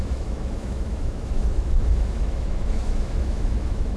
wind in fortifications, Smiltyne, Lithuania
windy day as heard from the remains of old german fortification
Klaipėda, Lithuania, 16 August 2016, ~14:00